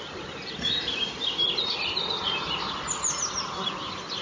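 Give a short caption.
Several songbirds singing at once in a faint spring dawn chorus: scattered high chirps and quick rattling trills over a steady background hiss.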